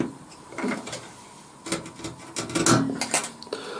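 Stanley knife cutting the point off a wooden cocktail stick: a few faint clicks and scrapes, with one sharper click about three seconds in.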